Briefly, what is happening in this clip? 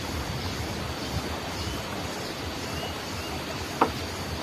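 Outdoor rural ambience: low wind noise on the microphone, with faint bird chirps and a thin steady insect tone.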